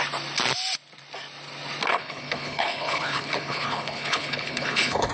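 Scattered metallic clicks and light knocks of a tool and bolts being handled as the water pump bolts come out, with a sharper knock a little under half a second in.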